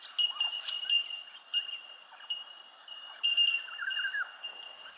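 Birds calling in a natural chorus: repeated clear, ringing notes over a steady high tone, with quick chirps lower down. The ringing is loudest about three and a half seconds in.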